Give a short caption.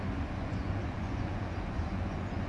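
Large container ship passing, her engines heard as a steady low rumble under a haze of open-air noise.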